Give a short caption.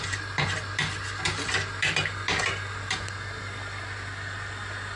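A spoon and a slotted spatula stirring a stainless steel pot of curry with potatoes, knocking and scraping against the pot's sides in irregular clinks.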